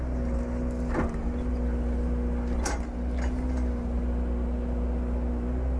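Heavy equipment engine running steadily at an even pitch, with a few short knocks and clunks along the way.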